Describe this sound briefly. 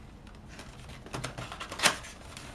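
Cardboard packaging being opened by hand.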